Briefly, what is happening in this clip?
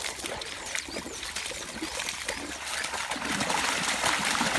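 Dog digging and pawing in a shallow muddy puddle: irregular wet splashing and sloshing of muddy water.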